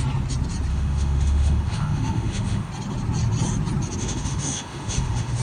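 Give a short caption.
Pencil lead scratching on notebook paper in short, irregular strokes as letters are written, over a low background hum.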